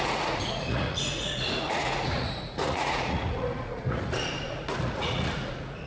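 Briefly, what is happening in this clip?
Squash balls being hit against the court walls and floor in a squash hall.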